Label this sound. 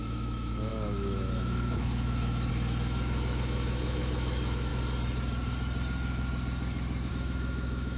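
car engine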